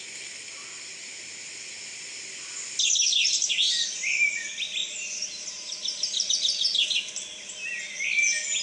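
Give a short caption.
Small songbirds chirping and singing in a nature recording, many short calls and trills overlapping.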